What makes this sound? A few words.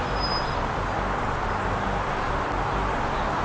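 garbage truck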